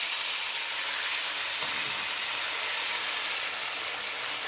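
Whole fish frying in very hot oil in a frying pan: a loud, steady sizzle.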